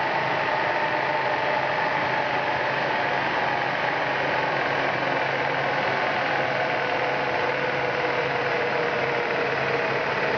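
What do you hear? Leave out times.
Renault Clio RS engine running with the car on a chassis dynamometer, a loud steady drone whose pitch slowly falls as the engine and rollers wind down.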